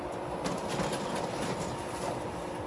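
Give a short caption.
Steady outdoor traffic and parking-lot noise.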